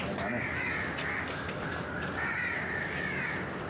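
Several crows cawing over one another without a break, with a couple of sharp clicks in the first half-second.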